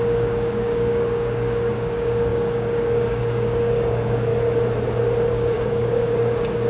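A steady, unchanging mid-pitched tone, with a fainter low hum beneath it.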